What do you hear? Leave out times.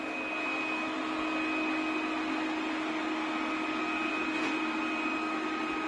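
TP-Link Tapo RV30 Plus robot vacuum running, its suction fan giving a steady hum with a thin whine.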